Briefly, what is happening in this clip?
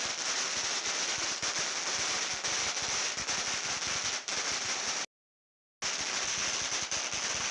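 Strings of firecrackers going off on the ground in a rapid, continuous crackle of bangs.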